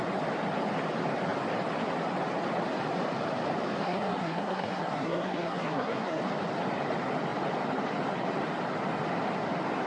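Rain-swollen mountain stream, muddy floodwater rushing and churning over boulders: a steady, even rush of water.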